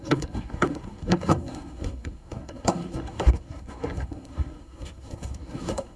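Plastic electrical connector and camera cable being handled and fitted in a truck's tailgate cavity: irregular small clicks, taps and rattles as the backup-camera harness plug is lined up with its socket.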